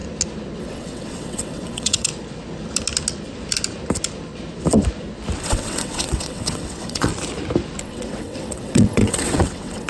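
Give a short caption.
Black plastic mailer bag being handled and crinkled, with scattered sharp crackles and a few louder knocks as it is moved about.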